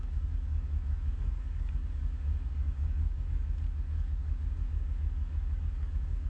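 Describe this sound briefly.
Nissan Pulsar N12 turbo's E15ET turbocharged four-cylinder idling steadily at about 1300 rpm, heard from inside the car, running on a roughly 50/50 blend of E85 and 98 pump fuel while its injector trims are being tuned.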